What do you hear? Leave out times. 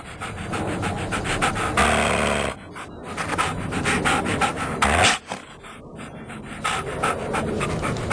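Small white dog panting faintly and quickly while it paws and noses at a blanket.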